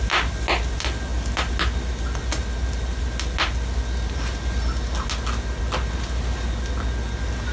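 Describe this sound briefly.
Cotton reacting with manganese heptoxide, giving irregular sharp pops and crackles.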